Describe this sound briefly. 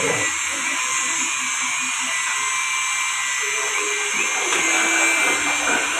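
JG 25 electric grass chopper running at speed, its blades cutting grass stalks fed into it.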